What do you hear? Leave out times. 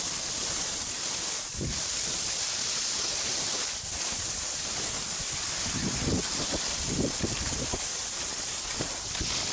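Skis sliding and scraping over soft spring snow, a loud steady hiss.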